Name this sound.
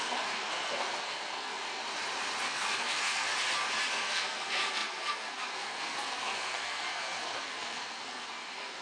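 train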